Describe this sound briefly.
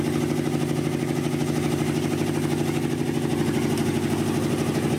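Fishing boat's engine running steadily at a constant speed, an even unbroken hum.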